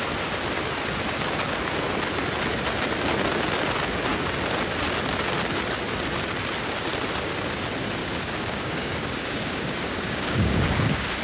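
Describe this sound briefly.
Thunderstorm: heavy rain as a steady, dense hiss.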